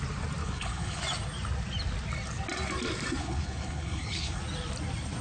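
A steel plate set down as a lid on a steel cooking pot, clanking once with a short ring about two and a half seconds in, after a couple of light taps. A steady low rumble underneath.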